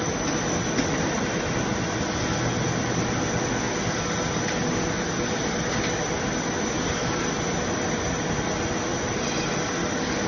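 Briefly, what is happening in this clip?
Plastic film blowing machine running steadily.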